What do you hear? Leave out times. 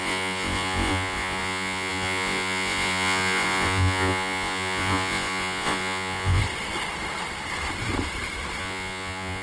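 Whitewater rushing steadily around a kayak running a steep rapid.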